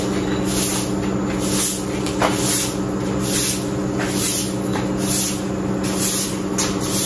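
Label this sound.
broom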